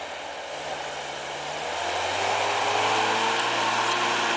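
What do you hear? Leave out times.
Lifted Toyota pickup's engine pulling at low revs.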